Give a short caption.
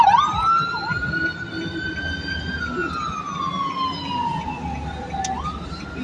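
Ambulance siren heard from inside a car cabin.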